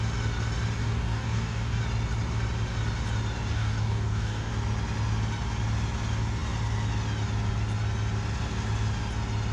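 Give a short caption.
Pickup truck engine running steadily under a snow recovery pull.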